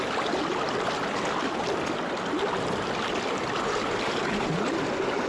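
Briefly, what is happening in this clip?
Fast-flowing river riffle rushing steadily around the wading angler, an even wash of water noise with no let-up.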